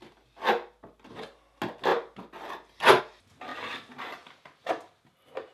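Putty knife scraping over Wedi foam building board, spreading and smoothing Wedi joint sealant along the seams. It makes a run of short, irregular scraping strokes, roughly two a second.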